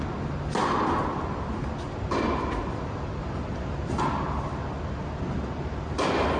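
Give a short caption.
Tennis rally.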